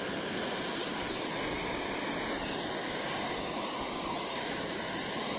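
Small backpacking canister stove lit on a gas canister, its burner running with a steady rushing hiss that comes on right at the start.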